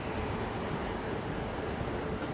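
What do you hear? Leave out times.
KiHa 85 series diesel limited-express train running slowly into the platform: diesel engines throbbing under the rumble of the cars, and wheels clicking over the rail joints.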